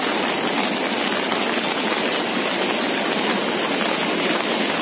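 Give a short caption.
Fast floodwater rushing down a swollen river channel, a steady even noise of running water.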